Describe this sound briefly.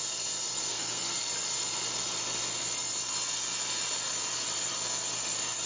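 Table saw ripping a board of very hard lyptus along the fence, the blade loud under load with a steady motor hum beneath.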